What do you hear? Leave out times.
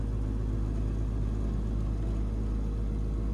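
Reznor gas-fired garage unit heater running through its restart after a reset, with a steady mechanical motor hum.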